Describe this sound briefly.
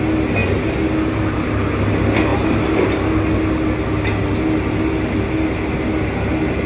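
A truck-mounted crane's engine running at a steady hum, with a few short knocks.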